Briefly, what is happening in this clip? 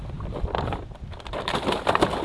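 Wind buffeting the microphone.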